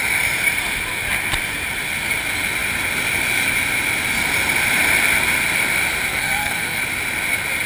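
Ocean surf breaking and washing up a sandy beach: a steady rush of noise that swells and eases slowly.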